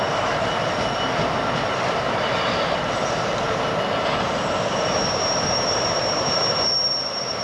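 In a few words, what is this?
freight train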